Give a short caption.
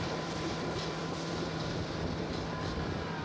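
Boat motor running steadily at cruising speed on a moving aluminium river boat, a constant low hum under the rush of water along the hull and wind on the microphone.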